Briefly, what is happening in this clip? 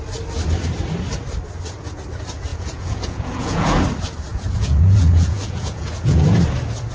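A leaf rake dragged through dry fallen leaves and grass in repeated strokes: a running series of crackling scrapes.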